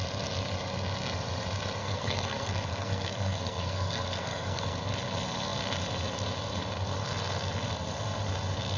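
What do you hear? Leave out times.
Several backpack brush cutters with nylon trimmer line running together steadily, their engines droning as they cut grass.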